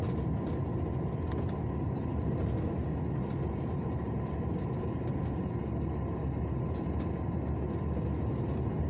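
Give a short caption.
Steady engine and road noise of a car driving along a highway, unchanging throughout.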